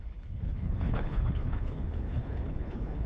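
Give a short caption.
Wind buffeting the camera microphone.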